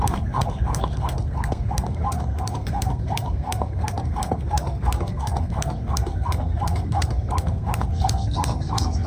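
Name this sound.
skipping rope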